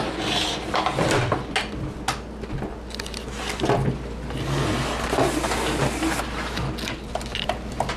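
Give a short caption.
Cardboard packaging being slid out of a box and handled: irregular rustling and scraping, with many sharp clicks and knocks against the table.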